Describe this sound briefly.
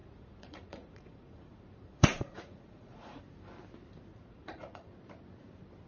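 Scattered small clicks and taps of pliers and fingers working on a cable-operated bicycle disc brake caliper while its brake pads are taken out. Three sharper metallic clicks stand out, each ringing briefly.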